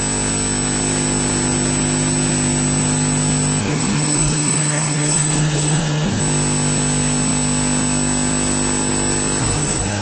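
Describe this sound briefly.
Steady electrical hum with a faint hiss, unchanging throughout: mains or power-supply noise on a nest camera's audio feed.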